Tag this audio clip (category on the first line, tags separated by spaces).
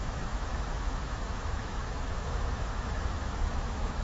Soundscapes > Nature
raspberry-pi alice-holt-forest